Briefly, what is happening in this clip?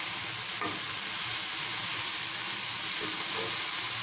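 Mint and coriander leaves with dried red chillies sizzling in oil in a frying pan, sautéed until their water has cooked off.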